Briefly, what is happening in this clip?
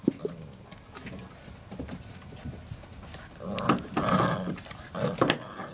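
Young puppies growling in play, in two spells.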